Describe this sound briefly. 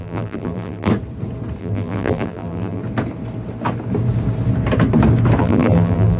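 Plastic interior door trim panel of a 2011 Ford F-150 clicking and knocking as it is handled and worked loose from the door.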